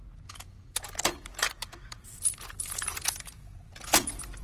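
Guns being handled and readied: a series of sharp metallic clicks and clacks with a faint metallic ring, the loudest near the end.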